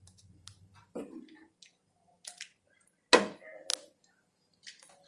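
A black plastic ladle scooping thick curry out of a non-stick frying pan into a glass serving bowl: scattered light clicks, then two sharper knocks a little over three seconds in.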